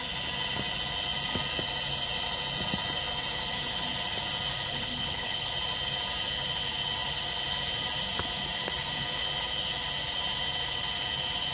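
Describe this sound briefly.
Anniversary clock's gear train running free under the mainspring with the escapement taken out, a steady whir as the hands spin round the dial.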